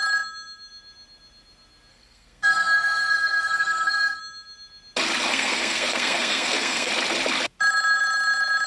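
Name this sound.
telephone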